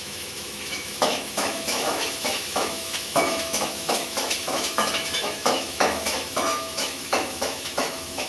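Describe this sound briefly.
Long metal spoon scraping and clinking against an aluminium kadai as onions and curry leaves are stirred in hot oil.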